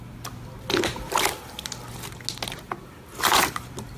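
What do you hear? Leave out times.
Hand pressing and squeezing glossy silver slime.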